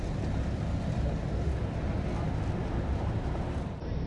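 Loud, steady low rumbling noise on the camera microphone while a jacket sleeve and arm brush over the camera. The higher hiss drops away about three and a half seconds in.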